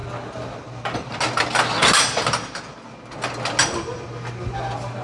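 Automated walnut-manju baking machine running: its hinged metal mold plates click and clatter as the conveyor moves them along, over a steady low hum. The loudest clatter comes about two seconds in, with another bunch of clicks near four seconds.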